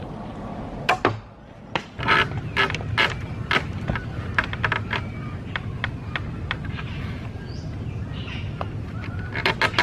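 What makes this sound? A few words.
wood rasping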